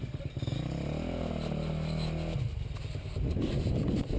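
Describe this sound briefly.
Dirt bike engine running at idle.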